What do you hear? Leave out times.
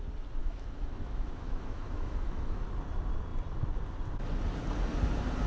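Loud, steady low rumble of wind buffeting the microphone, mixed with car road noise on a wet road.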